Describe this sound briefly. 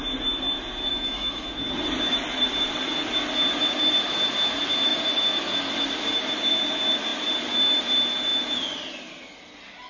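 Pet grooming blower dryer running, a steady rush of air with a high motor whine.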